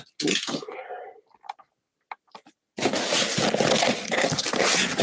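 Packaging being handled: a brief rustle of the cardboard box, a short lull with a few faint ticks, then about three seconds in a dense, irregular crinkling and rustling of plastic wrapping as a replica baseball helmet is unwrapped.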